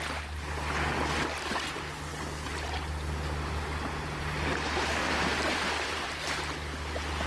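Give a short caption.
Small waves breaking and washing up onto a sandy beach.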